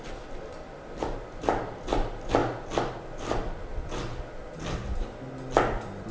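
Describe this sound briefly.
Kitchen knife dicing onion on a plastic cutting board.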